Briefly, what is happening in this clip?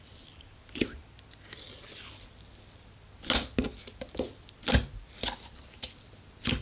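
Purple jelly slime being poked, squeezed and peeled out of its tub by hand: scattered sharp sticky pops and crackles.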